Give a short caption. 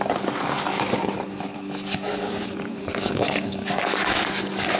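A spoon scraping and tapping thick soap batter into a piping bag.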